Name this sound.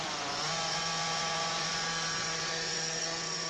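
RC car engine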